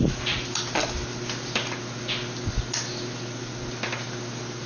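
A few sharp knocks and taps on a plastic high-chair tray, the two loudest about two seconds apart, over a faint steady hum.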